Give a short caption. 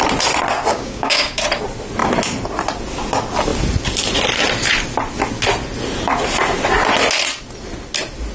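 Plastic LEGO pieces clicking and clattering as bricks are pressed onto the build and picked out of a pile of loose parts, in a quick, irregular run of small sharp clicks.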